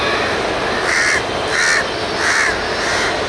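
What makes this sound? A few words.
crow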